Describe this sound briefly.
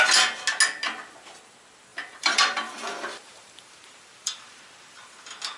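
A wrench working a nut off a bolt on a steel aerator frame.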